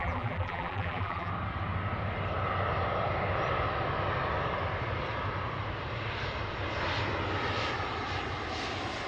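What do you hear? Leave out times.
Jet engine noise of an Airbus A321-231 on final approach with its landing gear down, from its IAE V2500 turbofans.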